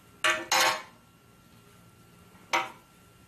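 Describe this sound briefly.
Steel adjustable wrench clanking against a cast-iron engine block as a bolt is turned out of it: a handful of sharp metallic knocks.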